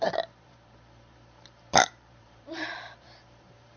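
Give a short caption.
A boy burping on purpose, one short burp after another at irregular gaps.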